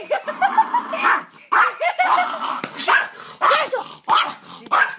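Small long-haired dog barking angrily in a rapid string of short barks, about two a second, with yipping between them.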